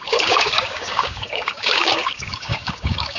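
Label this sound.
water splashing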